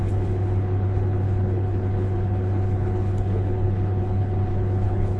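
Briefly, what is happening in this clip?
A steady low electrical hum, like a running appliance or fan, with a few faint soft clicks over it.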